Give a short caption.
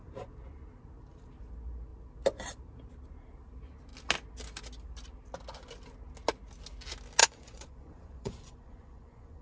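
Scattered light clicks and knocks of kitchen utensils and food being handled during smoothie prep.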